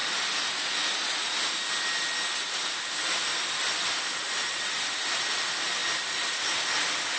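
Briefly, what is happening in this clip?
Laser cutting machine running with its air and extraction going: a steady rushing of air with a thin high whine above it.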